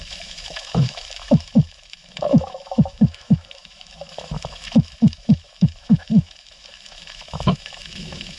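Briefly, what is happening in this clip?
Underwater sound picked up by a diver's camera over a reef: a steady hiss.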